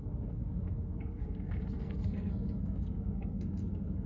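A person sipping and swallowing fizzy peach soda from a plastic cup, with faint scattered small clicks, over a steady low rumble inside a car cabin.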